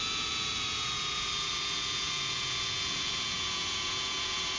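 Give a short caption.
Motors and propellers of a GEPRC CineLog 35 cinewhoop FPV drone whining steadily in flight, heard from the onboard camera, with a rough low rumble underneath.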